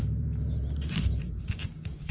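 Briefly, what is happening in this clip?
Knife cutting into the hard rind of an acorn squash to take the top off: crunching and scraping.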